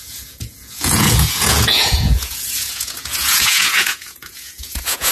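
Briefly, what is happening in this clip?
A puppy chewing and worrying a plush toy: rustling and scuffing of fabric.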